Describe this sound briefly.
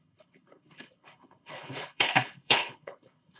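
Cardboard box being handled and a metal card tin slid out of it and set down on a glass counter: a run of irregular rustles, scrapes and clicks.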